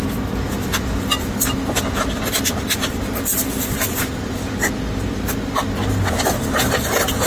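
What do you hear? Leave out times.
Scattered light clicks and knocks of glass jars and a lid being handled.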